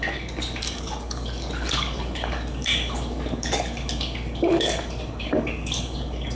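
A woman sipping and swallowing a drink from a stemmed glass, heard as a scattering of short wet clicks and soft gulps.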